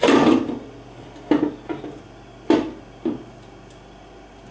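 Metal CVT cover of a Kawasaki Teryx knocking and clanking against the surrounding engine case and frame as it is worked loose by hand. There are about five sharp knocks, the first the loudest.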